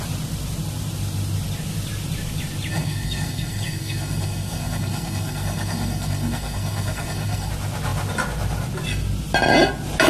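Gulab jamun dough balls frying in hot oil: a low steady sizzle with faint crackles. Near the end come two loud, short clatters of the fried balls and metal strainer knocking into a bowl.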